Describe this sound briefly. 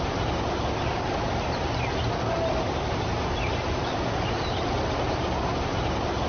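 Outdoor ambience through an open window: low wind noise on the microphone, with many short, faint bird chirps scattered throughout.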